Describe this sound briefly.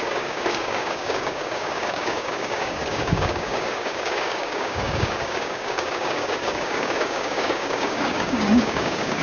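Steady rain falling on the garden, an even hiss throughout, with a few soft low thumps.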